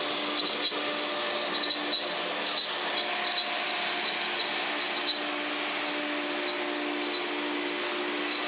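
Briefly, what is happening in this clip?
Thermwood 3-axis CNC router running, with its spindle and vacuum pump going: loud, steady machine noise with slightly shifting tones.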